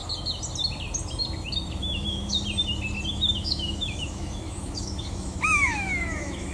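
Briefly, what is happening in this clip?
Small songbirds chirping and singing busily over a low steady rumble.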